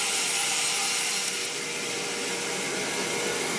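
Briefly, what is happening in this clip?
HB 800H vertical band saw ripping a wooden board lengthways as it is fed past the blade: a steady, loud hiss of the blade through the wood over a steady machine hum.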